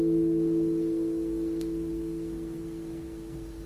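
The last chord on a capoed nylon-string classical guitar, left ringing and slowly fading away with no new notes played.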